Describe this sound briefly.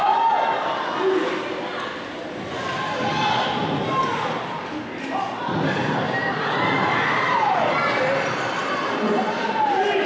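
Ice arena noise during a youth hockey game: high-pitched shouts and calls from players and spectators, with thuds from sticks, puck and boards, all echoing in the rink.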